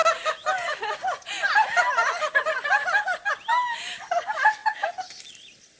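Several young women laughing and giggling together, dying away about five seconds in.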